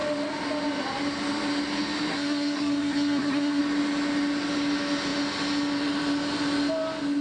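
Boeing 777-200's twin jet engines running at taxi power as the airliner rolls past, a steady hum with a constant whine above it.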